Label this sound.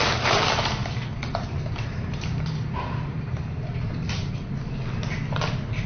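chip bag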